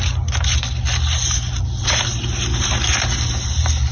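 Paper pages and card inserts of a handmade junk journal rustling and scraping as a fold-out map is closed and a page is turned, with several crisp rustles over a steady low hum.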